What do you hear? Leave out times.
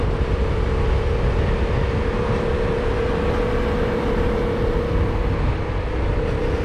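Yamaha MT-07's parallel-twin engine running at a steady cruise on the road, its note drifting gently up and down with small throttle changes, over a low rumble.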